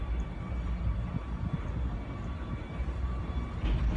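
Steady low rumble of a moving vehicle heard from inside its cabin, with a faint steady whine above it.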